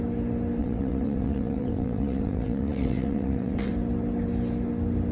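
A steady low hum made of several held low tones, with a faint click about three and a half seconds in.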